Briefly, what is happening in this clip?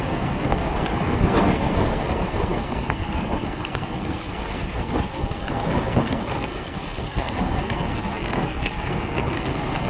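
Wind buffeting the microphone over the rumble of mountain-bike tyres rolling on a dirt and gravel trail.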